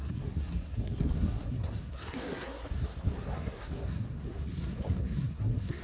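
Wind buffeting the microphone in an uneven, gusting low rumble, over faint lapping of small waves in shallow water.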